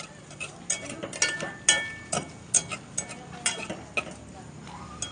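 Diced bacon being stirred in a black pot with a long metal utensil: an irregular run of metal-on-pot scrapes and clinks, to get the bacon pieces crispier.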